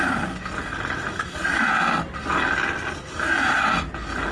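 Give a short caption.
A kukri's carbon-steel blade being sharpened by hand.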